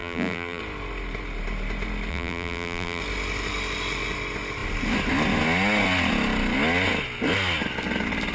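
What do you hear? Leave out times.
Dirt bike engine being ridden on a sandy trail, its pitch rising and falling with the throttle.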